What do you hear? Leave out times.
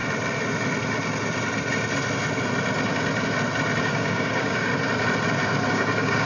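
Combine harvester running while cutting wheat: a steady engine and machinery drone with a low hum.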